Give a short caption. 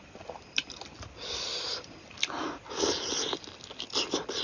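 A person chewing mouthfuls of rice and chicken curry eaten by hand: irregular wet clicks and chewing sounds of the mouth.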